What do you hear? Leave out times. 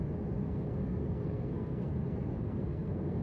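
Airliner engine and airflow noise heard inside the passenger cabin during the landing approach: a steady, loud roar with a faint steady hum running through it.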